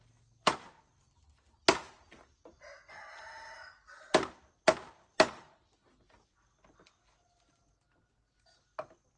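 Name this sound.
rooster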